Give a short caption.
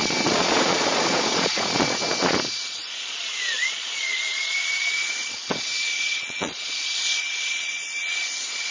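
Electric angle grinder with a sanding disc running at a high whine while sanding carved teak.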